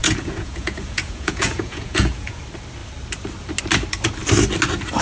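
Irregular sharp clicks and taps of hard plastic as a Flow Hive Flow Frame is handled and its tensioning wire worked into place, with a brief scraping rustle about four and a half seconds in.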